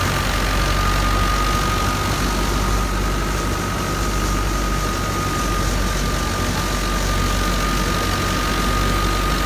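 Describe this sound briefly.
640 tractor's diesel engine running steadily at a fixed throttle, driving a thresher through its PTO to thresh chickpeas.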